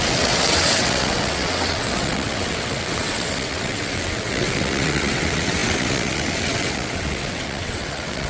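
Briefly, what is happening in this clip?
Sea waves washing in over and between boulders on a rocky shore, swelling and easing in surges, with wind buffeting the microphone.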